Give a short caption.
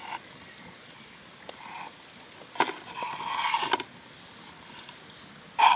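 Hands working soft dough in flour on a wooden board and tray: soft pats, rubs and small taps over a steady background hiss.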